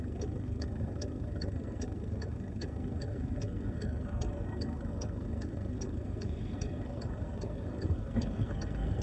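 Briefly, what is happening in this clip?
A car's turn-signal indicator ticking steadily inside the cabin, over the low rumble of the car's engine as it idles and creeps in slow traffic.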